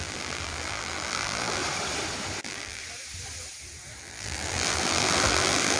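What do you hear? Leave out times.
Small sea waves breaking and washing up a coarse sandy beach.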